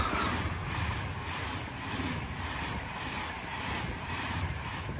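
InterCity passenger train headed by an E401 electric locomotive passing through at speed close by: the locomotive goes by, then its coaches, with a loud rush of air and wheel noise and a quick, even rhythm of wheel clacks on the rails. The sound cuts off suddenly near the end.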